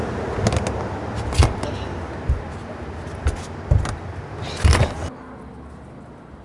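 A wheelchair pulled backward down outdoor steps, its wheels thumping down one step at a time: about five knocks, the loudest near the end.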